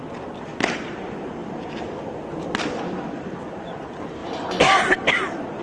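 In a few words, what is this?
marching drill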